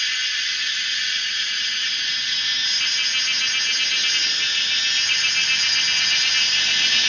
Shuishang Ln., 桃米里, 南投縣 - Cicadas
Faced woods, Cicadas called
Zoom H2n MS+XY